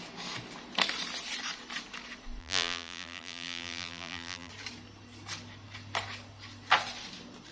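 Paper pages of a large picture book being flipped and handled by a monkey, faint rustling with a few sharper page flaps, the loudest near the end.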